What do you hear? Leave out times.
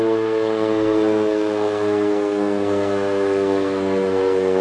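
Horizontal Super Sirex dual-tone tornado warning siren sounding during a test, holding its two-note chord loud and steady while the pitch sags slowly downward, with gentle swells in loudness.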